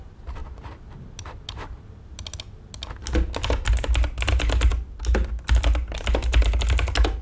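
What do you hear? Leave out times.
Typing on a computer keyboard: runs of rapid key clicks with short pauses between them.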